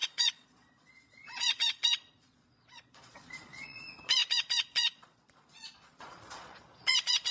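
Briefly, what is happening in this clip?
Red-breasted parakeet giving loud, harsh, nasal calls in quick runs of several at a time, with short pauses between the runs.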